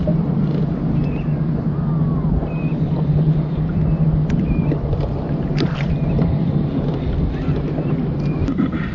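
A boat engine drones steadily at a low pitch, easing off near the end, over wind and water rumble on the microphone. A couple of brief clicks come in the second half.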